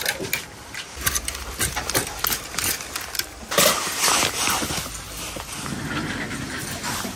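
Plastic clothes hangers clicking and scraping along a clothes rail as garments are pushed through by hand, with a sharper clack about three and a half seconds in.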